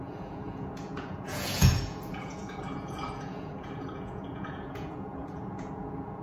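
Dental floss working between teeth in small scattered clicks, with one louder short wet splash-like sound about one and a half seconds in, over a faint steady room hum.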